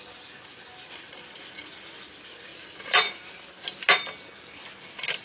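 Metal clinks and clanks from a cast-iron bench vise as its handle bar is worked and the screw turned: a few faint ticks, then four sharp clanks, the first the loudest.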